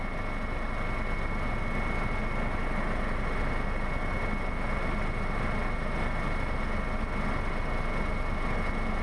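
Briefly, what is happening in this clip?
AgustaWestland AW139 twin-turbine helicopter in flight.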